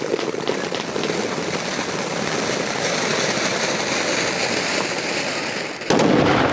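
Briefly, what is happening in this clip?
Ground firework fountain spraying sparks.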